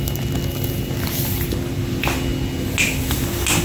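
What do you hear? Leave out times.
Deflated vinyl inflatables being handled, crinkling and rustling in scattered bursts with sharp clicks.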